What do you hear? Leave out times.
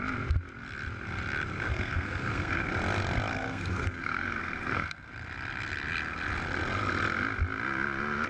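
Sport quad's engine running hard under race throttle, its pitch rising and falling with the revs, with wind rushing past the mounted camera.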